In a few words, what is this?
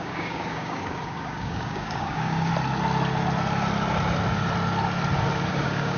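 boat engine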